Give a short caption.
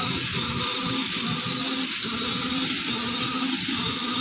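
Multi-spindle Amber charkha spinning machine running, a steady rhythmic whirring clatter of its rollers and spindles.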